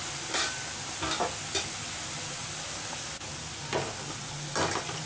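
Boondi, drops of gram-flour batter, deep-frying in hot oil in a metal kadai with a steady sizzle. A perforated metal ladle is stirring through them, giving about five short metal knocks and scrapes against the pan.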